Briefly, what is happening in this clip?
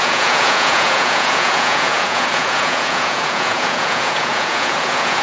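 Heavy rain falling on an aluminum roof: a dense, steady hiss of countless drops.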